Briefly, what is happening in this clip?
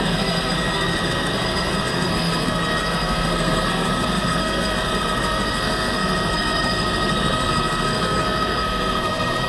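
Bell 206B3 JetRanger helicopter running, heard from inside the cabin: a steady, high turbine whine over the rotor's rumble.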